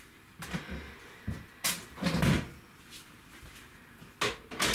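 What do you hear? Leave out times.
A handful of sharp household knocks and clatters, like a cupboard or door being opened and shut.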